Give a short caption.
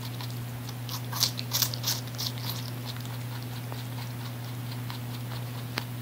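Rabbit biting and crunching into a raw cucumber.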